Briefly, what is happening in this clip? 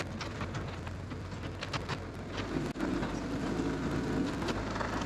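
Cat 307SSR mini excavator's diesel engine running steadily at work, with a dense crackle of sharp clicks and snaps over it.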